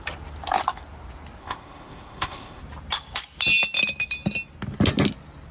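Metal parts of a Hitachi starter motor clinking and knocking as the motor is taken apart by hand: scattered sharp clinks, a short metallic ringing about three and a half seconds in, and two louder knocks near the end.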